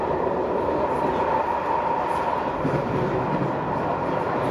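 Passenger train running steadily, heard from inside the carriage: an even noise of wheels on rail and the moving car.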